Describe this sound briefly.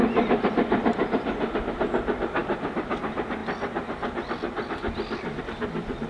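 A steam-hauled passenger train, the 4-6-2 locomotive 46233 Duchess of Sutherland with its coaches, running past with a fast, even clatter of wheels on the rails. The clatter slowly fades as the train draws away.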